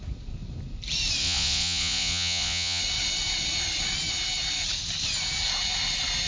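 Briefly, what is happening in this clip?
Electric drill turning an ice auger as it bores through lake ice.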